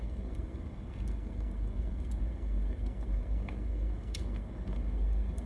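A plastic spoon scraping and clicking against frozen ice cream in a plastic cup: scattered light clicks, the sharpest near the end, over a low rumble.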